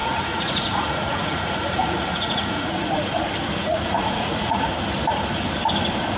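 Bird calls over quiet waterside ambience. A short note repeats evenly, a little under twice a second, from about four seconds in, and a faint high trill comes every couple of seconds.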